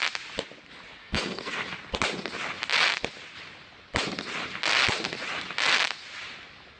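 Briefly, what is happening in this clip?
A 16-shot consumer firework cake firing.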